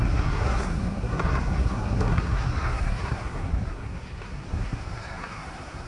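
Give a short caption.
Wind buffeting a GoPro's microphone over the rolling tyre noise of a Commencal Supreme DH29 downhill mountain bike ridden fast down a trail.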